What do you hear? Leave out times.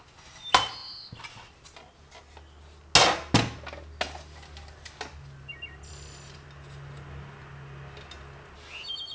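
CNC-machined aluminium keyboard case being handled on a table: sharp metallic knocks and clacks as it is set down, turned over and tapped. Single knocks come early.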